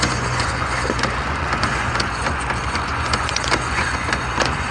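Steady low throb of a small boat motor running, with scattered sharp clicks over it.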